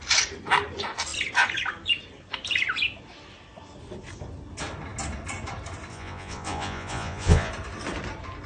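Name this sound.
budgerigar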